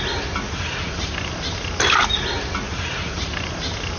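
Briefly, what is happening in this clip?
Hands digging and scooping wet mud and water out of a hole in a pond bank: bursts of squelching and splashing with short pauses between.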